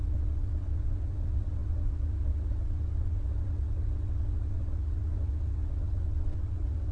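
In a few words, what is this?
hum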